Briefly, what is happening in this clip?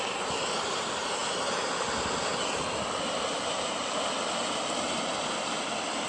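Fast-flowing water rushing through white-water rapids, a loud steady rush with no breaks.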